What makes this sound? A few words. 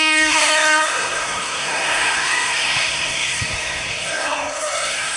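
model airplane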